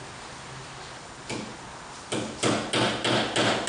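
Hammer tapping a screw extractor (easy out) into a drilled-out, snapped head stud in an LS3 engine: one sharp metal tap about one and a half seconds in, then six more strikes at about three a second.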